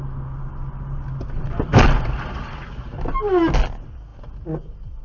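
Car cabin driving noise picked up by a dash camera: a steady low engine and road hum. Two loud sharp thumps come about one and a half seconds in and again about three and a half seconds in, the second with a short falling tone.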